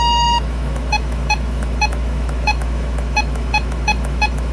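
Radio Shack 262 weather radio's keypad beeping as its menu buttons are pressed: one longer beep just after the start, then a string of short identical beeps, roughly two a second, as the settings are scrolled, over a steady low hum.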